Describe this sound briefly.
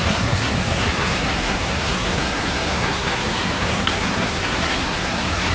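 A faint, steady hiss with a low, steady hum beneath it.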